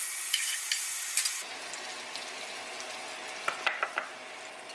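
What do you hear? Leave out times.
Pork belly slices sizzle in a frying pan.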